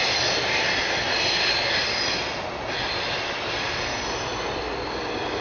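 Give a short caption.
Rear cars of an empty freight train rolling away, their wheels squealing.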